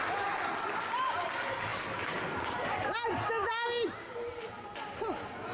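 Indoor youth football game echoing in a sports hall: the ball being kicked and bouncing on the wooden floor in repeated sharp knocks, over shouting voices and crowd chatter. A burst of high, sliding squeals comes about three seconds in.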